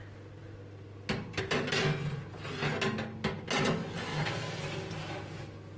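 Metal baking tray loaded with a cast iron sign scraping and clattering as it is slid along an oven's rack runners, several sharp knocks and scrapes in the middle, over the oven's steady low hum.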